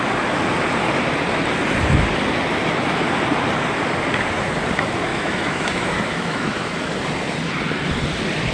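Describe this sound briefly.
Shallow stream rushing and splashing between boulders: a steady hiss of water.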